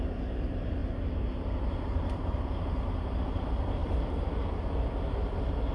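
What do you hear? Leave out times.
Scania P truck's diesel engine idling steadily, a low rumble heard from inside the cab.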